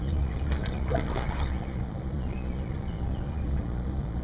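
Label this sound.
fish splashing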